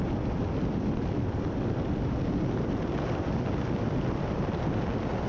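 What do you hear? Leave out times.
Wind buffeting a microphone mounted low on the side of a Hyundai i30 N at track speed, mixed with tyre and road roar.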